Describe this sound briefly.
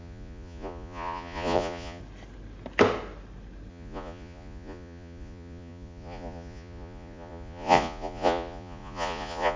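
Handling of a cardboard smartphone box and its contents: paper, cardboard and plastic rustling, tapping and clicking in irregular bursts with short pauses.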